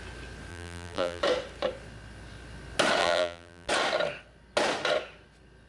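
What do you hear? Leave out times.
Hard plastic parts of a portable jacuzzi pump being handled and scraped against a concrete floor.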